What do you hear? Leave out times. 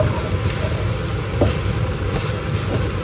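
A wooden spatula stirring shredded chicken and sweet corn filling in a frying pan, with a few light knocks against the pan, over a steady low hum.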